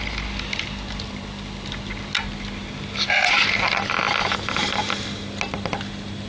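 Camera handling noise: a few sharp clicks and a short rustling scrape around the middle, over a steady low hum.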